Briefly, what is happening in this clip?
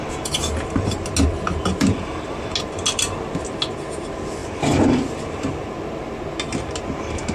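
Hand work on electrical wiring.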